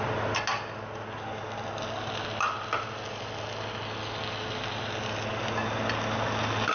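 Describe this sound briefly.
Stainless steel ladle clinking sharply against the steel pots a few times as cooked meat is scooped from a simmering pot and dropped onto rice, over a steady hiss and low hum.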